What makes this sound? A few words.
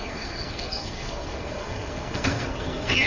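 parakeet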